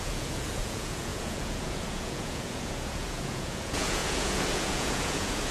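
Steady rushing of water from a small hydroelectric plant, a constant hiss that gets a little louder and brighter about three and a half seconds in.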